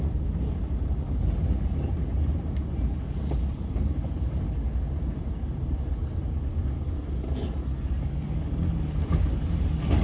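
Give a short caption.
Steady low rumble of a vehicle driving slowly along a rough, wet road: engine, tyre and wind noise.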